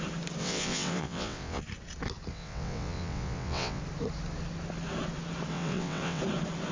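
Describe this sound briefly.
Steady low engine hum, with a few sharp clicks and knocks over it.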